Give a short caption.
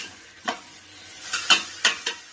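A metal ladle scraping and clinking against a stainless-steel stockpot in a run of sharp knocks, while pork bones sizzle in their own released juices over high heat. The juices are being ladled off to rid the pork of its gamey smell before boiling.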